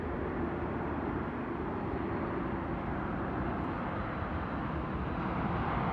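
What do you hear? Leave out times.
Boeing 737 jet airliner on final approach with gear down, its engine noise a steady rush that grows louder as it passes, with a low hum that slowly shifts in pitch.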